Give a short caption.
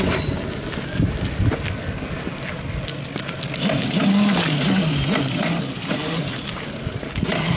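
Child's electric scooter's motor whining, its pitch rising and falling over and over as it speeds up and slows down, with scattered clicks and a couple of brief hissy rushes.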